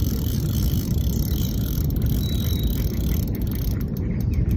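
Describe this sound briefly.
A fixed-spool carp reel working as a hooked carp is played: the reel's gears whirr with fine, rapid clicking, over a steady low rumble.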